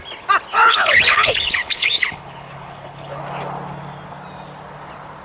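A squeaky dog toy squeezed over and over as a lure, a fast run of rising-and-falling squeaks lasting about two and a half seconds. A faint steady low hum follows.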